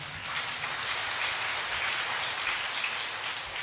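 Audience applauding: many hands clapping in a steady, dense patter.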